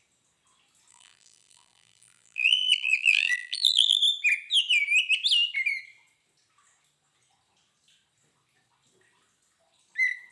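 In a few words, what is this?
magpie-robin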